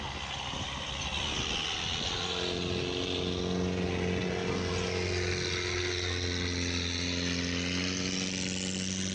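Speedboat engine running under way, with wind and rushing water. About two seconds in its drone grows louder and settles into a steady, even pitch.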